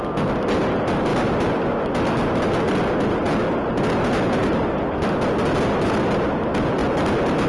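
Aerial fireworks bursting directly overhead in a dense, unbroken barrage of rapid bangs and crackle, loud throughout.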